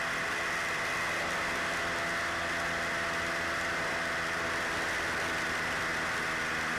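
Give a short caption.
Moped engine running steadily while riding along, over a steady rushing noise.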